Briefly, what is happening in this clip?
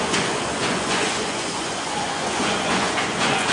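A train rumbling and clattering over the railway viaduct above the market.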